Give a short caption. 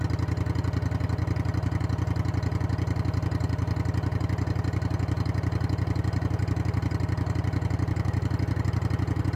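24 hp Honda V-twin engine of a Wacker Neuson RD12 vibratory roller idling low and steady through a straight-pipe exhaust, just after a cold start without choke, heard right at the exhaust outlet.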